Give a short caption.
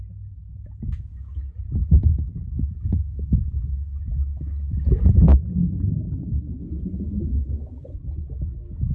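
Underwater sound picked up by a phone held below the water's surface.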